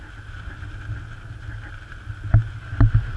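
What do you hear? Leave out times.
Steady low rumble of wind on the microphone with a faint steady hum above it.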